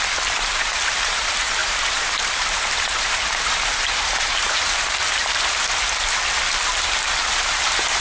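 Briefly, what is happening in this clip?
Steady rain falling, with scattered individual drops ticking distinctly on top of the even hiss.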